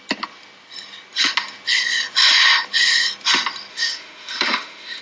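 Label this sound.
clicks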